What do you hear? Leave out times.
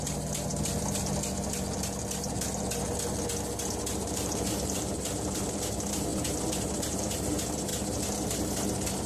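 Machinery of a truck-mounted Bergkamp unit running.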